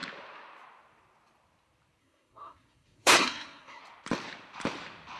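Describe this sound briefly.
Over-and-under trap shotguns firing.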